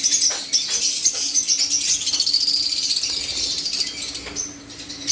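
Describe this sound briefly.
A cage of Java sparrows chirping continuously in dense, high twittering, with wing flaps as the birds hop and flutter about. A faint steady low hum runs underneath.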